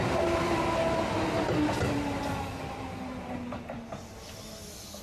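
Seibu 4000 series electric train passing and moving away. Two sharp wheel clacks over the rail joints come about one and a half seconds in, then the running noise and a falling hum fade.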